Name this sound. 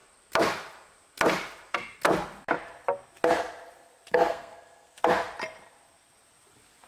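wood chopping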